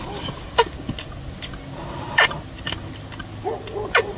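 Near quiet with a few faint, sharp clicks, about a second or more apart.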